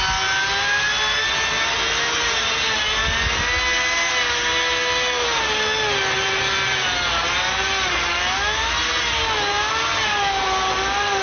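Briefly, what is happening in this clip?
Ryobi cordless battery chainsaw.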